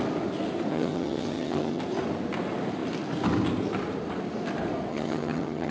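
Children's footsteps knocking irregularly on hollow wooden stage risers as a choir moves into place, over a steady background hum of the hall.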